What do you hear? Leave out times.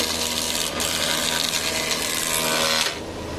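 Industrial thickness planer running with a steady motor hum while its cutterhead planes boards, throwing out wood shavings.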